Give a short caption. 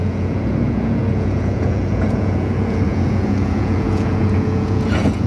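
Diesel engine of an amphibious excavator running steadily.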